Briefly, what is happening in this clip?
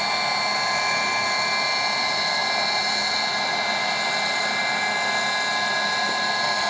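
Model gas turbine engine of a radio-controlled helicopter running steadily in flight: an unbroken high whine made of several held tones over a rushing hiss.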